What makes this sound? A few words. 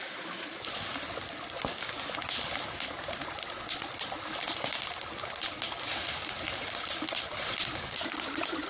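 brush fire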